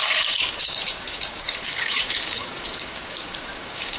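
Milk poured from a carton into a plastic measuring jug, a faint liquid trickle mostly in the first second, then near silence.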